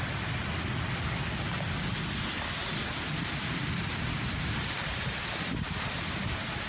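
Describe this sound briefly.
Outdoor city ambience: a steady low rumble of distant road traffic mixed with wind buffeting the phone's microphone.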